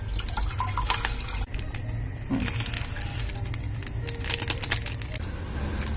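A plastic seasoning sachet crinkling as it is shaken over a stainless steel saucepan, with the dried vegetable flakes pattering into the pot as a run of small clicks between about two and a half and five and a half seconds in. There is a single knock a little before that, and a low hum underneath.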